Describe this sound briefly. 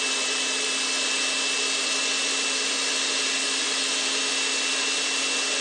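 Electric hand mixer with twin wire beaters running steadily on its lowest speed, whipping egg whites into a froth: a steady motor hum with a high whine on top.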